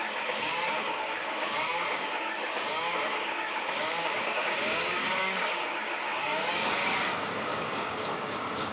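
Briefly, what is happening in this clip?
Diesel engine of a freshly restored Hitachi excavator running steadily and smoking from its exhaust stack.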